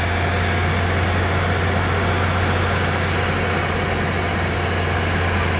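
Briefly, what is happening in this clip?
Heavy diesel engine of earthmoving machinery running steadily with a deep drone.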